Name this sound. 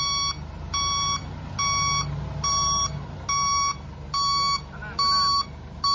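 reversing alarm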